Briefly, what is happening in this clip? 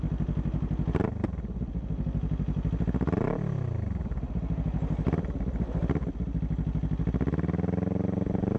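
Kawasaki Ninja 400's parallel-twin engine through an Orion slip-on exhaust with its dB killer fitted, revved while standing. It idles with a few short throttle blips.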